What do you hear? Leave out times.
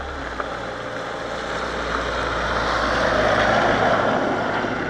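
A vehicle passing on a wet road in the rain.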